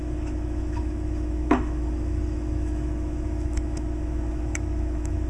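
Steady low hum of room tone with a faint steady tone in it, a short falling squeak about one and a half seconds in, and a few faint ticks later on.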